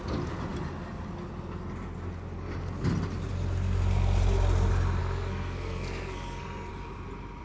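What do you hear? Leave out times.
Road traffic: a heavy vehicle passing close by.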